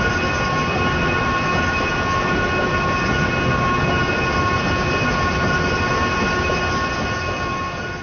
main station, Ústí nad Labem - station ambience, escalator
Ústí main station, ambience, sounds near escalator (Sony PCM D50, Primo EM172)